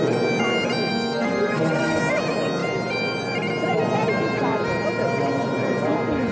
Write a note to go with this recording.
Bagpipe on International Whisky Fair Leiden 2009, Zoom H2 recorder